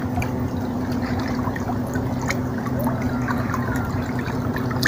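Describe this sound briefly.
Fisher 55 electric trolling motor running with a steady hum over water rippling and splashing past the boat.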